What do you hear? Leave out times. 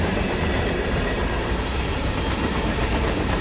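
Freight cars of a Union Pacific train rolling past at close range, their steel wheels running steadily on the rails.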